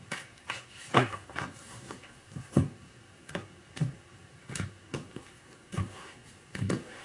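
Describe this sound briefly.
Tarot deck being shuffled by hand.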